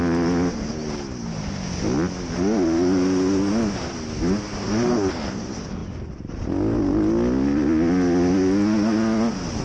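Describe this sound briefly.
Honda CRF250R's single-cylinder four-stroke engine, heard from on the bike, revving up and backing off again and again as the rider accelerates and rolls off the throttle.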